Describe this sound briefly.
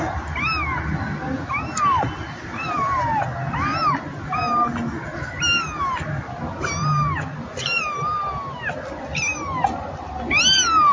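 Tiny 16-day-old kittens mewing over and over.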